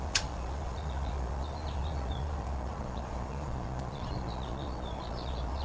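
Hummingbirds chirping: many short, high chirps scattered from about half a second in, over a steady low hum. A single sharp click sounds just under half a second in.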